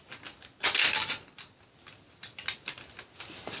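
Plastic toy bricks clicking and rattling as they are handled and pressed onto a Lego build: a quick run of small clicks, loudest in a cluster about a second in.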